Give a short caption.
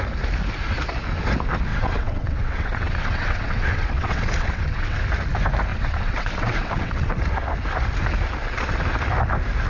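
Heavy wind buffeting the microphone of a mountain bike descending at speed, with scattered clattering knocks and rattles from the bike running over rough ground.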